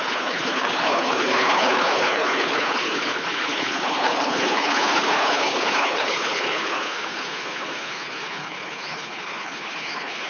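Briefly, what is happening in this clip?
Road traffic passing.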